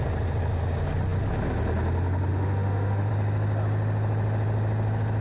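Piper Arrow's piston engine and propeller running, heard from inside the cockpit; its low hum settles into a steady note about two seconds in.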